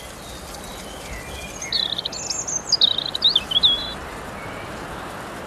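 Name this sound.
bird song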